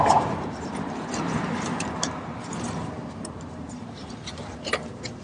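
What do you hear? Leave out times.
Scattered light metallic clicks and ticks as gloved hands handle and turn the ring gear and carrier of an open Dana 35 rear differential.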